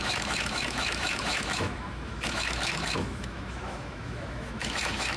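Galaxy side-wall stitching machine for footwear running in bursts of rapid stitching, each a fast run of ticks, with short pauses between bursts over a steady low motor hum.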